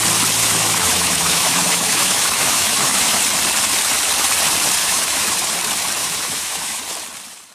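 Rushing, splashing water, a steady even hiss that fades out near the end.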